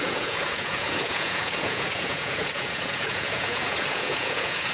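Many fish thrashing and splashing in shallow water inside a net being drawn in to the bank: a steady patter of small splashes.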